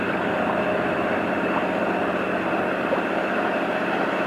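Steady engine drone of a passing river passenger ship, a constant hum over an even hiss.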